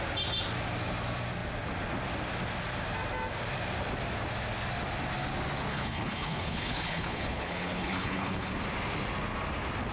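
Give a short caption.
Motorcycle riding on the road: steady wind and road rush over an engine drone that slowly falls and rises in pitch, with traffic around.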